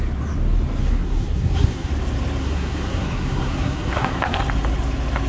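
2022 Nissan Frontier's 3.8-litre V6 idling steadily as the truck crawls over rocks at walking pace, a low hum, with a few faint crackles about four seconds in.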